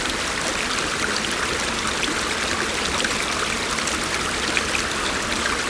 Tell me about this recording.
Recorded with a pair of DPA 4060s and a Marantz PMD661